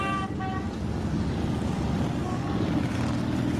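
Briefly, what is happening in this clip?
Many cruiser motorcycles rumbling past in a continuous procession.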